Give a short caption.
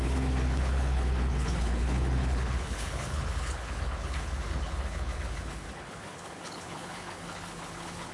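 Heavy diesel engines of earthmoving machinery running steadily.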